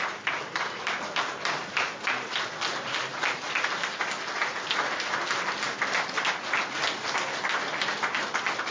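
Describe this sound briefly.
A roomful of people applauding, many hands clapping together in a dense, irregular patter.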